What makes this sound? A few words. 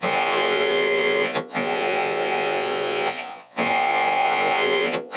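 metal lathe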